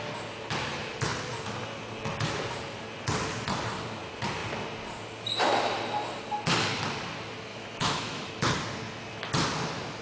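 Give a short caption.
A basketball bouncing on a hardwood gym floor.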